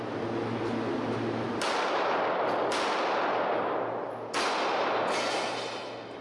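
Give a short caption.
Handgun shots in an indoor range, each ringing with heavy echo.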